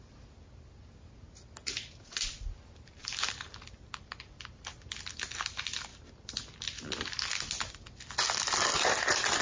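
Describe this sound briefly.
Scattered light clicks and taps of small plastic containers being handled.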